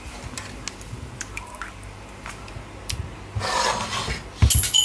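Kitchen handling sounds from a plastic bowl of peeled potatoes in water being moved and set down on the worktop: light clicks, a short sloshing rustle, then two loud knocks with a brief ringing about four and a half seconds in.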